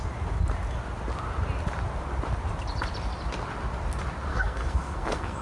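Footsteps crunching on a gravel path, with wind rumbling on the microphone and faint voices in the distance.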